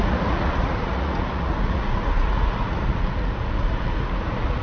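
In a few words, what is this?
traffic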